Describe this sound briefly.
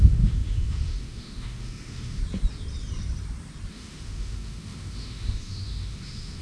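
Wind gusting over the microphone as a low rumble that swells and fades, with birds chirping throughout and a few sharp clicks.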